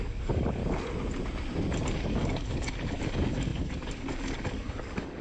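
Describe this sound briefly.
Mountain bike rolling fast down a dirt flow trail: tyres running over hard-packed dirt with rattles and knocks from the bike over bumps, and wind rumbling on the action camera's microphone.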